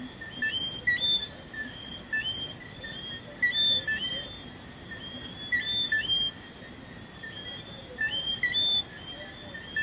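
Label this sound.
frogs and rooster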